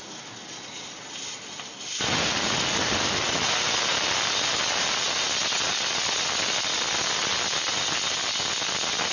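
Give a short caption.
Aluminium inner-lid pressure cooker whistling.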